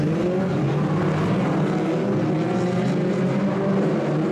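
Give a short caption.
A pack of BriSCA F2 stock car engines racing together, several engines revving up and down over one another with no break.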